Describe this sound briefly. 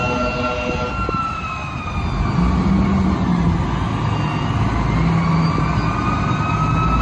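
Fire truck siren wailing in one slow cycle.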